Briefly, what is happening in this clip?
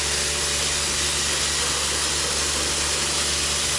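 Self-service car wash high-pressure washer (rated 130 bar) running in water mode.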